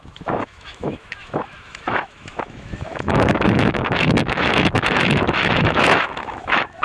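Pony's hooves striking the soft arena surface in a steady beat of about two to three a second, picked up by a helmet-mounted action camera. From about three seconds in, heavy wind noise on the camera's microphone covers them for several seconds.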